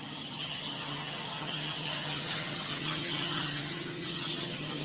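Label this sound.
engine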